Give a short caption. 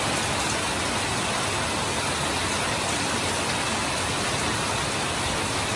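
Heavy rain falling steadily, with water streaming off a roof edge: an even, unbroken hiss.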